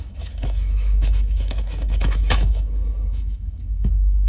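Light clicks and rustles of hands handling a glass perfume bottle and its cardboard box, over a steady low hum. The handling noises die down about three seconds in, with one more click about a second later.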